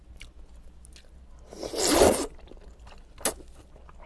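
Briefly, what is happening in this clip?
Close-miked chewing of rice cake soup.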